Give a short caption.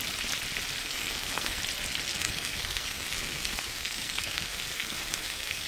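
Bass fillets frying in garlic-herb butter in a stainless skillet, with a steady sizzle. A few light clicks come from the slotted spatula touching the pan.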